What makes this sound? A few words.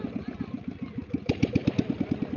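engine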